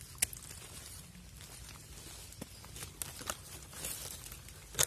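Dry forest leaf litter rustling, with a few sharp crackles about half a second in and again near the end.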